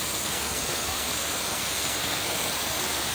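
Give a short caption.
Steady rush of water pouring down a man-made waterfall, an even hiss with no breaks.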